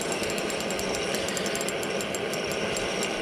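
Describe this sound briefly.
Steady hiss of a portable radiant propane heater burning, with faint rapid ticking over it.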